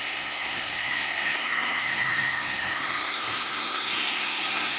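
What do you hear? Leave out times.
Handheld electric angle grinder switched on and running with a steady high whine while cutting steel fencing rods.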